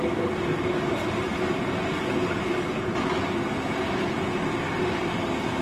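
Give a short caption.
A power saw running steadily, cutting through a 2x6 framing stud, with a few sharp knocks along the way.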